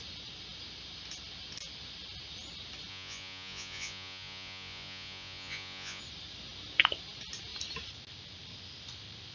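Scattered light clicks of a computer mouse and keyboard, with a louder, sharper click about seven seconds in, over a steady hiss.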